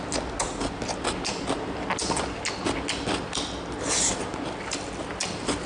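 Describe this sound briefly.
Close-up chewing and mouth sounds of a person eating rice and pork by hand: a steady run of short wet clicks and smacks.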